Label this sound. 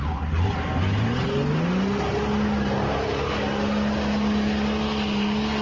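car engine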